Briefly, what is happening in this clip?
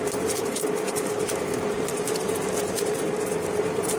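Cauliflower florets being snapped off the head by hand, faint irregular small snaps and crackles, over a steady low hum.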